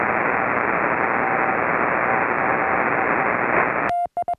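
Receiver audio from an HF transceiver on CW: a steady hiss of band noise with a faint Morse code signal breaking in and out under it. About four seconds in, the hiss cuts out and a clean Morse sidetone beeps in a quick run of short dits as the operator keys his own reply.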